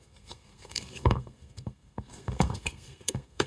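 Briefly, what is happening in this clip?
Irregular light metallic clicks and taps of an Allen key and stainless steel bolts and washers against a metal antenna base plate and its plastic clamps, as a bolt is loosened and adjusted by hand.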